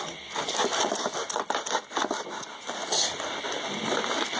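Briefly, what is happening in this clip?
A thin blade sawing through the wall of a plastic drink bottle: quick, irregular scraping and crackling strokes with short pauses.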